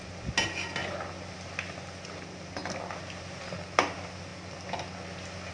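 Spinach pakoras sizzling faintly in hot oil while a perforated metal skimmer turns them over. The skimmer scrapes and clicks against the pan about half a dozen times, the loudest knock about four seconds in.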